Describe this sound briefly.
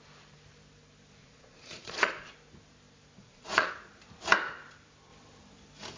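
Chef's knife cutting a piece of ginger on a wooden chopping board: five sharp knife strikes on the board, irregularly spaced.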